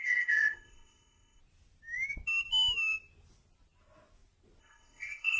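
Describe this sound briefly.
Caged Asian pied starling (jalak suren) singing: short whistled notes and warbling phrases.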